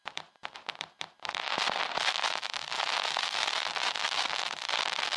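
Crackling: a few scattered sharp clicks, then a dense, busy crackle from about a second in.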